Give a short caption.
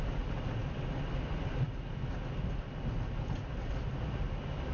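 Steady low rumble inside an Airbus A320 cockpit during the landing rollout: the wheels and airframe running along the runway.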